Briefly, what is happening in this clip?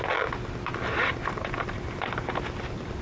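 Plastic rustling and crinkling as small zip bags of paper flowers are handled and pulled from the clear vinyl pockets of a craft organizer, in short uneven bursts with a few clicks.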